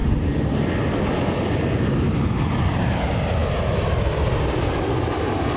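Airbus A330 jet airliner flying past low overhead, its Rolls-Royce Trent 700 turbofans giving a steady, loud jet noise whose pitch falls over several seconds as it passes.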